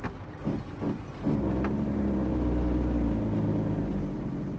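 Heavy truck's diesel engine running under load in a long, steady pull, after a short lull broken by two brief surges.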